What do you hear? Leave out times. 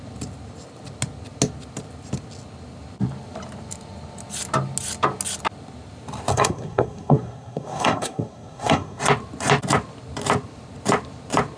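Kitchen knife mincing carrot and mushrooms on a cutting board.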